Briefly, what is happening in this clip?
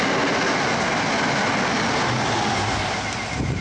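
NJ Transit push-pull commuter train of Comet V coaches running through the station at about 90 mph without stopping.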